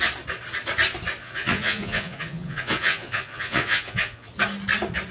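A corgi panting quickly and rhythmically, about four breaths a second, with a short pause a little past the middle.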